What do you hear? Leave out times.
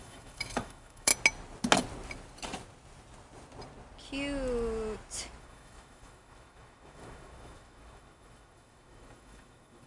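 A small hand scoop digging potting soil out of a metal bucket and tipping it into a ceramic pot: a run of scrapes and clinks against the bucket and pot.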